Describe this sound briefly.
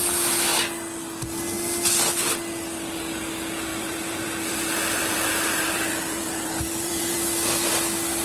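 1993 Numatic Henry HVR200 cylinder vacuum cleaner with its two-stage motor running: a steady motor whine under a continuous rush of suction. The airflow swells into louder rushes a few times as the tool is moved and lifted, and short sharp ticks come in the later part.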